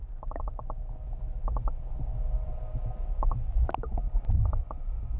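Muffled low rumble of water against a submerged camera housing, with scattered short clicks and a couple of sharper ticks about four seconds in and near the end.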